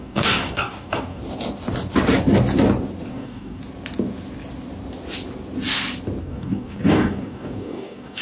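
Long kitchen knife cutting through the crisp crust of a baked crostata, in several separate scraping strokes, with the blade knocking on the wooden counter beneath.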